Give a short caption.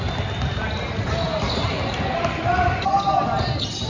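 Live court sound of youth basketball games in large gyms: a basketball bouncing on the floor amid indistinct voices of players and spectators.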